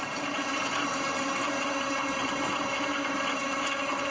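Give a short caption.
Scotchman CPL 315 HFA automatic cold saw running through its automatic cycle, cutting 9/16-inch threaded rod.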